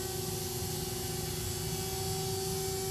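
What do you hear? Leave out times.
Steady electrical mains hum with a couple of higher steady tones above it and a faint hiss, unchanging throughout; no blade or bowl motor is running.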